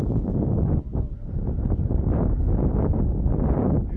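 Wind buffeting the microphone: a loud, gusty rumble with no engine or motor tone in it, dipping briefly about a second in.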